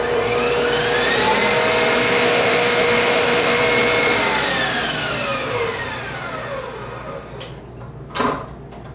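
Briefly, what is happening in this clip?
Electric stand mixer whipping aquafaba in a steel bowl.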